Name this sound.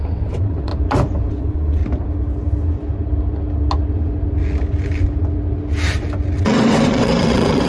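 power drill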